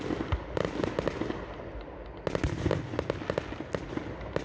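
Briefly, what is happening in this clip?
Fireworks going off in rapid volleys of sharp pops and crackles.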